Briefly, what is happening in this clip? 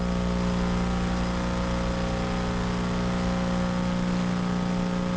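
Steady electrical mains hum with a faint even hiss, unchanging throughout, with no other sound.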